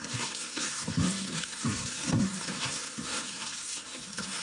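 Kitchen tap running into a steel bowl of gongura (roselle) leaves while hands swish and rinse the leaves, with a couple of dull knocks about one and two seconds in. The sound cuts off suddenly near the end.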